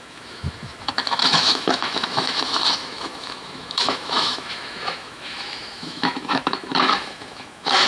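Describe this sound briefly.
Handling of an Ares Stoner airsoft LMG as a black magazine adapter is fitted into its magazine well and an M4 magazine is pushed in: scattered plastic and metal scrapes and clicks.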